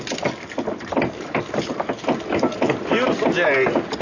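Footsteps on wooden dock planks: a string of irregular knocks as several people walk, with faint talk in the background.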